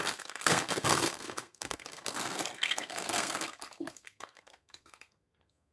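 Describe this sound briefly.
Crinkling of a clear plastic parts bag from a LEGO Duplo set as it is handled and shaken.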